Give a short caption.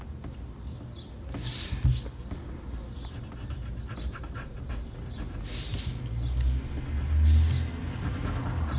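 Graphite pencil scratching on paper as lines are drawn.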